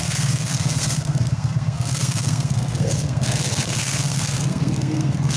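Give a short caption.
A steady low engine hum with a fine regular pulse runs underneath. Over it come several short bursts of rustling and crinkling as plastic seasoning packets and a plastic bag are handled.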